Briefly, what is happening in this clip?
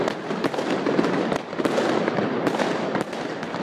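Many fireworks and firecrackers going off at once: a dense, unbroken crackle of bangs.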